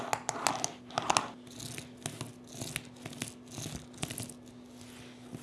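Small robot-vacuum wheels rolled by hand over uneven tile and grout: the original hard plastic wheel clatters with loud rapid clicks over the bumps for the first second and a half, then softer 3D-printed wheels roll with fainter clicks, and near the end the soft silicone wheel is barely heard.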